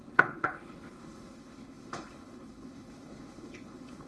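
Two quick light knocks in the first second, then a few faint clicks, as a glass syrup bottle and a metal spoon are handled on a granite counter. A steady low hum runs underneath.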